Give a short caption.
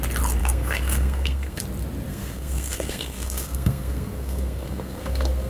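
Close-miked mouth sounds of a person biting into and chewing a slice of cream sponge cake, with many small wet clicks throughout.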